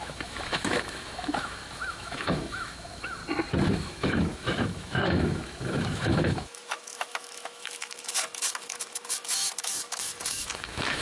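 A large knobby tire and wheel being handled and fitted onto a Polaris Ranger's hub: irregular knocks and thumps of the tire and wheel against the hub, the loudest about halfway through, with light metal clicks in between.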